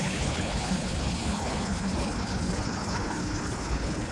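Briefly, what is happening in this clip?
Street traffic: vehicle engines running and passing.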